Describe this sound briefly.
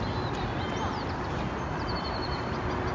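Wind buffeting the microphone in a steady rumbling rush.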